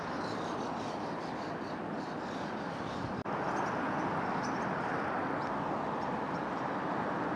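Flock of white-cheeked starlings calling, many short high chirps scattered over a steady background roar; a sharp click about three seconds in, after which the background is a little louder.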